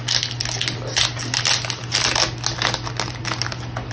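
Foil wrapper of a trading-card pack crinkling as it is torn open and the cards are pulled out: a run of irregular crackles.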